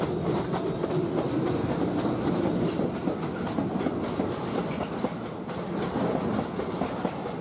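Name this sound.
train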